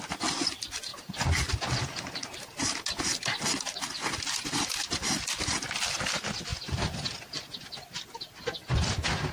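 Arrows being pulled out of a cardboard box target, with irregular scraping, rustling and knocks and footsteps on dirt; the loudest knock comes about three and a half seconds in.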